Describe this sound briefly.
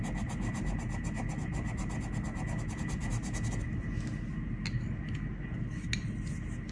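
Colored pencil scratching on paper in quick back-and-forth shading strokes, pausing briefly now and then.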